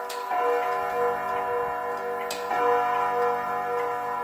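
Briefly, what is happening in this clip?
Lorenz Furtwängler & Söhne wall clock striking the hour on its gongs at twelve o'clock.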